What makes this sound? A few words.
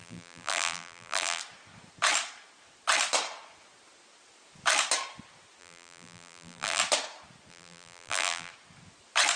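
airsoft rifle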